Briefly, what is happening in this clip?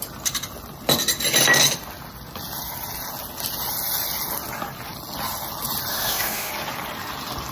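A metal fork clinking and scraping against an enamelled pan as spices are stirred into chicken.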